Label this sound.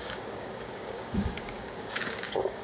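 computer keyboard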